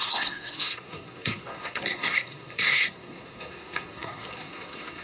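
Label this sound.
fork on plate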